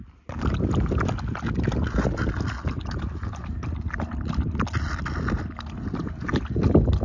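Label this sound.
dog lapping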